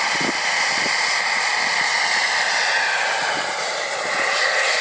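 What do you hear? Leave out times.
Turbine-powered model helicopter with a JetCat PHT3 shaft turbine in flight: a steady high turbine whine mixed with rotor noise.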